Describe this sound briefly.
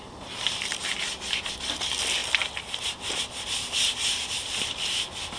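Transfer tape being peeled slowly back off a freshly applied vinyl decal.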